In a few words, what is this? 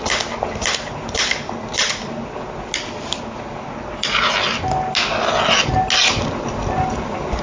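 knife chopping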